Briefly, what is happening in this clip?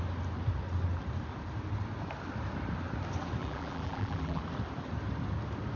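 Steady road-traffic noise: a low rumble of cars moving slowly past.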